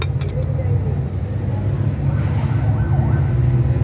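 A steel bar clinks twice against the planetary gears of a tractor's planetary reduction housing early on, over a steady low droning hum.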